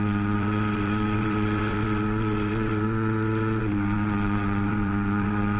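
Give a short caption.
Aprilia RSV4 1100 Factory's 1078cc V4 engine and exhaust under full-throttle acceleration, heard from the rider's seat. The engine note climbs in pitch through each gear and drops sharply at six quick upshifts, and the climbs grow longer and slower in the higher gears.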